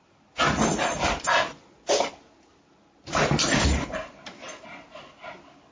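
Small dog digging and scrambling in bed covers: three bursts of blanket rustling with a soft thump, the last trailing off into lighter rustling.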